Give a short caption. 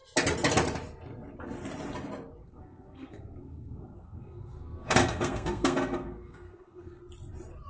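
Metal clatter of a wire oven rack with an aluminium cake tin on it being pulled out of a countertop oven and set down.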